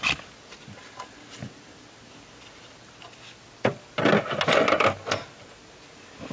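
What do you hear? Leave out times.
Greenworks 80V two-stage electric snow thrower starting up: after three short bursts of handling noise and a faint low hum.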